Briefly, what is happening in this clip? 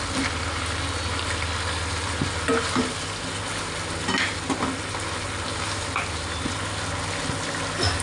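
Chicken feet and drumsticks sizzling and simmering in a thick sauce in a wok, a steady frying hiss.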